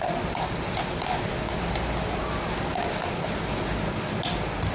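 A metal spoon clinking and tapping against a plastic chopper bowl and a glass bowl as sticky meatball dough is scraped out, about ten light taps at uneven intervals over a steady low hum.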